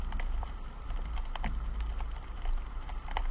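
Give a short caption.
Underwater ambience over a shallow rocky seabed, heard through an action camera's waterproof housing: a steady fine crackle of tiny clicks over a low rumble, with a few low thumps.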